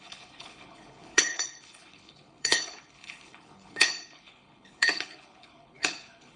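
Kitchenware clinking: five sharp clinks about a second apart, each ringing briefly on the same bright note, like a hard dish or utensil struck repeatedly.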